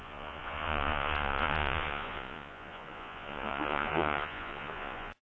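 Small waves washing up on a sandy beach, with wind rumbling on the microphone. The wash swells about a second in and again near the end, then the sound cuts off abruptly.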